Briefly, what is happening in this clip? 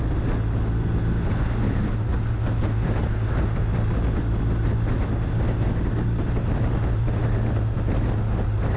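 An engine running at a steady speed: a constant low drone with a noisy rush over it, unchanging throughout.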